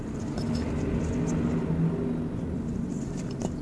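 Light clicks and scratches of fingers handling a thin jumper wire on a small circuit board's header pins, a few near the start and a cluster near the end, over a steady low background hum.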